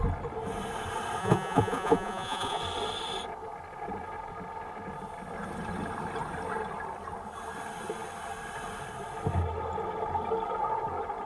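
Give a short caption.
A scuba diver breathing through a regulator underwater.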